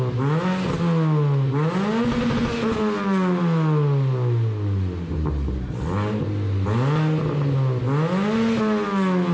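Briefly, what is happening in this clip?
Turbocharged Ford 2.3 EcoBoost four-cylinder, breathing through a custom 3-inch exhaust with a Vibrant Ultra Quiet resonator, being blipped again and again from idle, each rev rising and falling back quickly.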